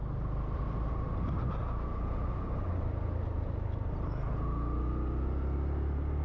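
Yamaha YBR125G motorcycle's single-cylinder 125 cc engine running steadily while riding along a road, under a heavy low rumble of wind and road noise.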